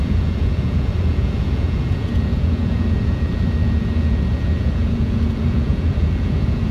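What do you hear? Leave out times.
Airliner cabin noise on final approach: the steady low rumble of the engines and rushing air, with a faint high whine running through it.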